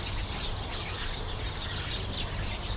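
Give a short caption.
Many small birds chirping together in the trees, a dense unbroken chatter of short high notes, over a low rumble of wind or handling noise.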